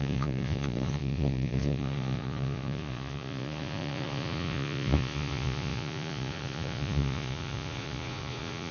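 Fuel station pump running: a steady motor hum with fuel rushing from the nozzle, and a single click midway. It cuts off suddenly near the end.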